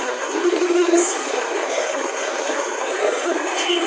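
Steady rushing background noise.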